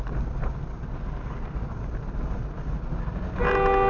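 Low road rumble from a car driving over a rough road surface, with a couple of light knocks near the start. About three and a half seconds in, a car horn starts a long, steady, loud blast that is still going at the end.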